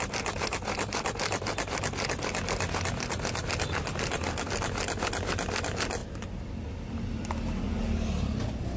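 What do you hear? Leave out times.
Manual onion chopper being worked fast on a board.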